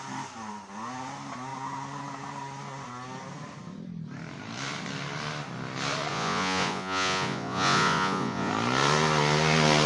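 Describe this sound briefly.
Dirt bike engine revving up and down again and again as it claws up a muddy slope.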